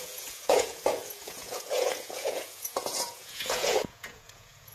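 Metal ladle scraping and clanking against a metal kadai while stirring masala frying in oil: a run of quick, uneven strokes that stops suddenly about four seconds in.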